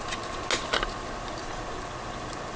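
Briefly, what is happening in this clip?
Paper strips rustling as they are handled on a card.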